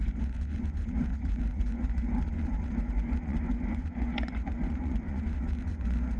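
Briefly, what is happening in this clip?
Wind rushing over the microphone of a camera on a racing bicycle at speed: a loud, steady low rumble.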